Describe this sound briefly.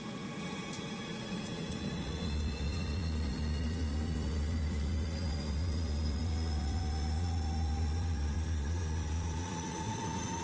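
Fokker F27 Friendship's Rolls-Royce Dart turboprop engines running with the propellers turning, a high turbine whine rising slowly and steadily in pitch.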